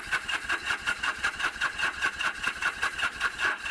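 1976 Kawasaki KZ750 parallel-twin engine being cranked over in a steady, rapid rhythm of about five pulses a second without starting. The engine is not firing because the ignition is giving no spark.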